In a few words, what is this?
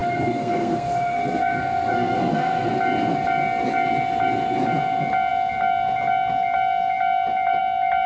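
level crossing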